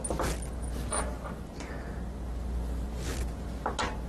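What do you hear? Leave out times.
A few faint, light clicks of a screwdriver and small screws being handled against near silence, as the two screws holding the injector cover to the Fleck 2510 valve body come out.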